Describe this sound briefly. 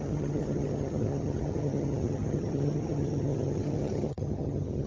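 Steady low outdoor rumble on a shell beach, with a faint steady high-pitched whine above it.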